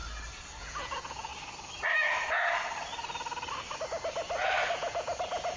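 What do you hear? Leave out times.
Red deer stag roaring in the rut.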